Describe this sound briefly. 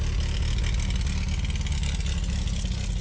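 VW Baja Bug's air-cooled Type 1 flat-four, cold-started: it runs.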